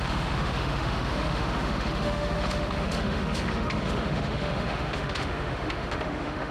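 Miniature railway train running along the track, heard from on board: a steady low rumble, with sharp clicks of the wheels over the rail joints from about a third of the way in.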